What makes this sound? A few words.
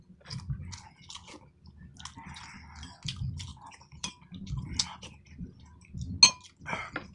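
chewing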